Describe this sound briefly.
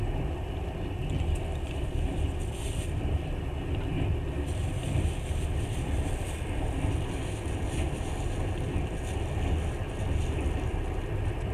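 Steady low rumble of a moving train heard from inside the carriage: the running noise of wheels on the rails and the rolling carriage.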